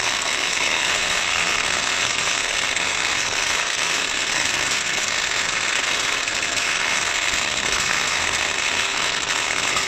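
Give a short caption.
MIG welding arc with CO2 shielding gas, a loud steady crackle full of spatter.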